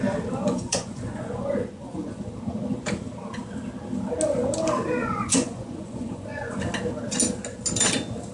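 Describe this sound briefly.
Hands working wires in a metal junction box: scraping and rustling as wires are twisted together and wire nuts screwed on.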